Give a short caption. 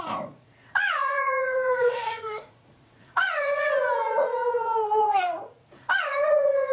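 Cairn terrier howling: a string of about nine long howls, each starting high and sliding down in pitch, with short breaks between them.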